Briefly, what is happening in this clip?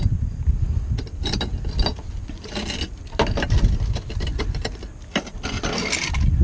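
Repeated clinks, knocks and scrapes of broken roof tile pieces and hand tools being handled on a tile roof, over wind buffeting the microphone.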